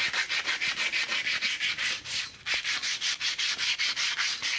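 Hand sanding of a primed steel axle housing, fast back-and-forth strokes of about five a second with a brief pause partway through. The surface is being scuffed so that the fill primer will bite.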